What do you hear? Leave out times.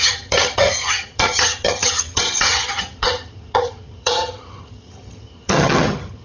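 Metal spoon scraping melted white chocolate out of a stainless steel bowl into a saucepan, a quick run of scrapes and clicks against the metal.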